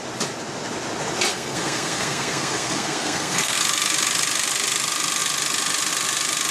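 Portable electric bag-closing sewing machine stitching the top of a filled feed sack shut, starting about halfway through and running steadily with a thin whine. Before it, steady mill machinery noise with a couple of sharp clicks.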